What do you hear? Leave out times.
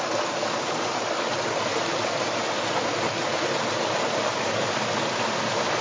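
Small rainforest creek surging with stormwater runoff after a light shower.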